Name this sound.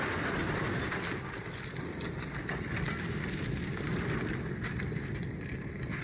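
car fire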